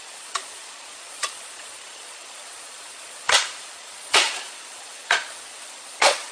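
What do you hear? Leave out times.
Sharp cracks and clicks at irregular intervals, some in quick clusters and some standing alone, over a faint steady hiss.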